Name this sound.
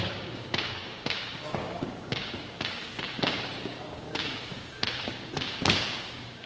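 pool balls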